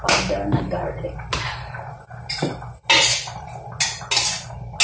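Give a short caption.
Cooking utensils, pots and containers clinking and knocking together as ingredients are added to a pan.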